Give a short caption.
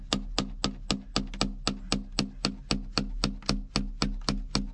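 Hammer blows on a rusty iron grate.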